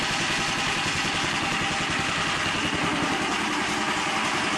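8 HP Honda single-cylinder gasoline engine running steadily, with rapid even firing pulses, under the load of belt-driven alternators.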